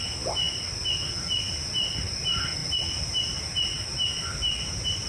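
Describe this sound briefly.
Night insects, faint.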